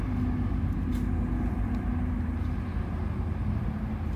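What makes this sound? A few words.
engine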